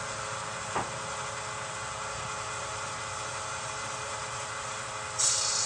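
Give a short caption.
Lumber-yard woodworking machinery running with a steady hum.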